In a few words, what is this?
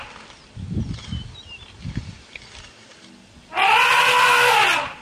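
elephant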